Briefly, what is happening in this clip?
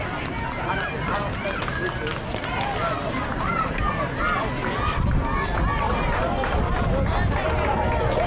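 Ballfield crowd ambience.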